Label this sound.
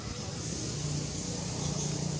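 monkey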